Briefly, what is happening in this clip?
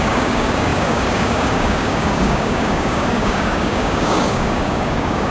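Steady rushing noise throughout, of the kind made by wind buffeting a moving camera's microphone or by nearby moving water.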